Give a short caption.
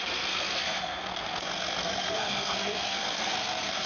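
Two-stroke chainsaw running at idle.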